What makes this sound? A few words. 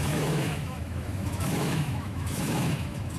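car engine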